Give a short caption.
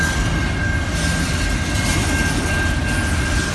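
Long freight train of double-stack container well cars rolling past close by: a steady rumble of wheels on the rails, with a thin high tone held throughout and a few faint knocks.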